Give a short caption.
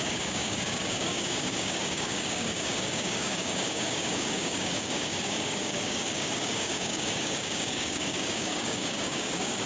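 Heavy rain pouring down steadily in a downpour, a dense even hiss with no letup.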